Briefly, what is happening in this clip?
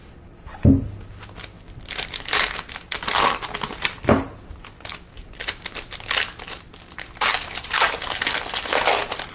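Foil trading-card pack wrappers crinkling and being torn open by gloved hands, in repeated crackly bursts.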